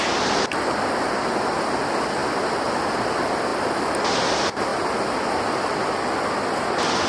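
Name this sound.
river rapids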